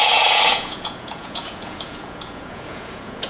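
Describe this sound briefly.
Manual chain hoist lowering a heavy milling-machine vertical head: the hand chain is hauled through the hoist block in three short pulls.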